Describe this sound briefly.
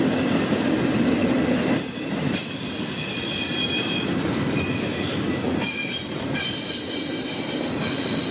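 Freight train rolling past with a steady rumble of wheels on rail.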